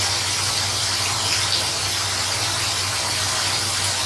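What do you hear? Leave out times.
Doughnuts deep-frying in hot oil: a steady, even sizzle over a low, constant hum.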